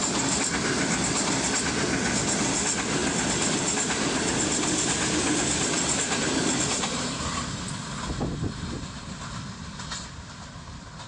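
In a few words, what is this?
train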